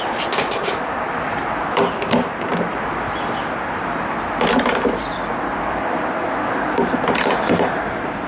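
An Allen key clicking against a motorcycle mirror's mounting bolt as the bolt is tightened: a few short clicks in small clusters over a steady background hiss.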